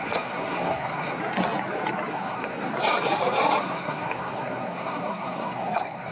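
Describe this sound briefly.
Steady outdoor background hiss with a few sharp clicks and two brief rustling scrapes.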